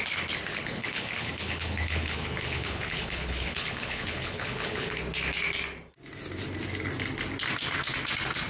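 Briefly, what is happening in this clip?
Aerosol spray paint can spraying black paint onto a steel axe in quick short bursts, a hiss broken into rapid ticking pulses.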